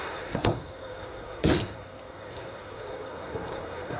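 A football being kicked and struck on a grass lawn: three sharp thumps, one about half a second in, a louder one with a longer tail a second later, and a third near the end as the ball is kicked again.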